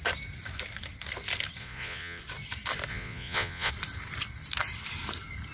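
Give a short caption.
A knife blade working down through crumbly, termite-eaten rotten log, giving irregular sharp crackles and clicks as it scrapes and breaks the material.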